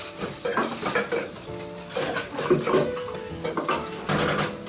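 A metal spoon clinking and scraping against an aluminium cooking pot and a plate as pasta is tipped in and stirred, in an irregular run of clatters.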